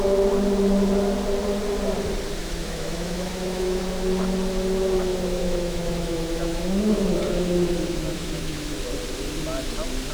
County Memorial Forest - Ojibwe Forest Rally Stage 11
The sounds of rally cars passing our marshal location for the Ojibwe Forest Rally